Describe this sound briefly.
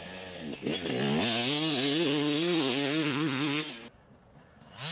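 2020 Yamaha YZ250 single-cylinder two-stroke dirt bike engine revving hard under load. Its pitch rises and falls with the throttle, with several brief drops where the throttle is shut off.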